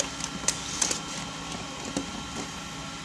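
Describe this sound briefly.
Irregular plastic clicks, knocks and rattles as parts inside an opened Kyocera ECOSYS M6630 colour laser printer are handled and the drum units are lifted out, over a faint steady hum.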